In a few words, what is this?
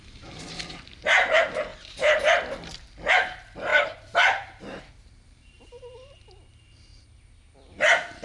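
dog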